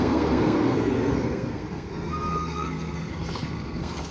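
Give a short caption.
Kenworth garbage truck with a Curbtender automated side-loader arm.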